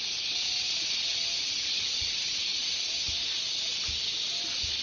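Loud steady insect chorus: a high, hissing buzz that pulses a little faster than once a second. A few soft low thuds sound under it in the second half.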